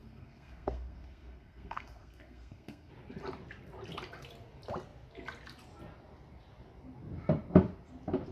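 Water splashing and sloshing in a basin as a hand washes vegetables in it and lifts them out, in irregular splashes and drips, loudest about seven seconds in.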